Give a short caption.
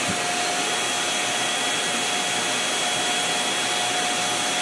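FoxAlien HFS-800 compact vacuum dust collector running steadily at about half power, its hose nozzle sucking up sawdust. A steady motor whine sits over the rush of air.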